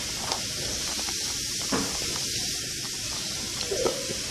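Steady high hiss from the recording microphone's own noise, with a few faint clicks and rubs from the plastic puzzle cube being handled and turned.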